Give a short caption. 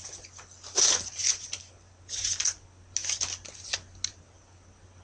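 Handling noise close to the microphone: a run of short, irregular scratchy rustles and clicks.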